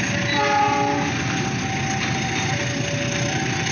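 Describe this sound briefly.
Freight train of tarpaulin-covered wagons rumbling past. A level-crossing alarm sounds two alternating tones throughout.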